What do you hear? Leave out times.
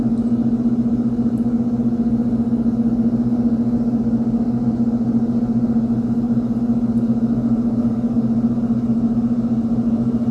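A steady low hum on one unchanging pitch, with fainter overtones, like a running appliance or electrical hum.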